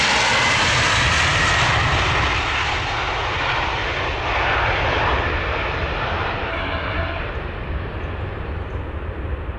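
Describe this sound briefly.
Boeing 747-400's four turbofan engines at takeoff thrust as the jet rolls down the runway past and lifts off.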